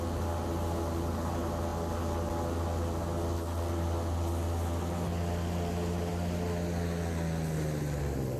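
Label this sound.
airboat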